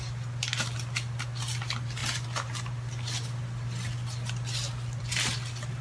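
Crumpled paper peso banknotes crinkling and rustling as they are unfolded and sorted by hand, in irregular crackles, over a steady low electrical hum.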